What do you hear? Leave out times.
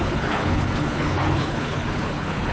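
Steady low rumble of a moving vehicle.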